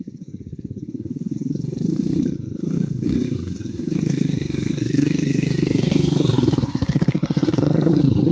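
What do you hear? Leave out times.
1980 Honda XR500R dirt bike's single-cylinder four-stroke engine being ridden around out of sight. Its note rises and falls with throttle, growing louder and fading away several times as the bike comes and goes.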